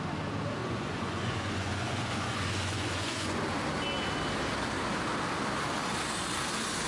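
City street traffic: a steady hum of cars and engines on the road, swelling slightly in the second half as vehicles pass.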